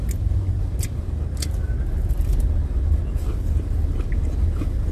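Vehicle engine idling, heard inside the cab as a steady low rumble, with a few scattered light clicks over it.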